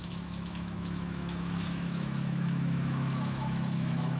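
Water spraying from a garden hose onto a wire-mesh rack and a concrete floor: a steady splashing hiss. A low hum runs underneath and grows stronger about halfway through.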